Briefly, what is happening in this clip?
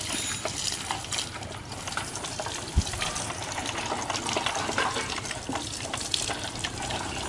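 Scraping, rustling and small clicks of hands clearing caked dirt and debris out of an old motorcycle's under-seat compartment.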